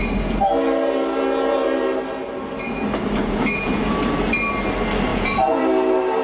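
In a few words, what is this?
train horn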